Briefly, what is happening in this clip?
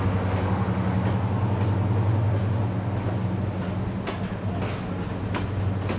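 Class 55 Deltic diesel locomotive, with its two Napier Deltic two-stroke opposed-piston engines, running with a steady low drone.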